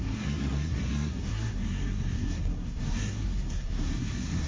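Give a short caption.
Turbocharged Volkswagen Gol's engine heard from inside the cabin, driven at low speed with the revs rising and falling.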